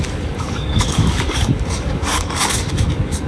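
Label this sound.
pencils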